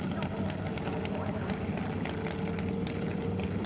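Harley-based V-twin drag bike engine running loudly at a steady speed as the bike rolls up toward the starting line, with scattered sharp cracks over the engine note.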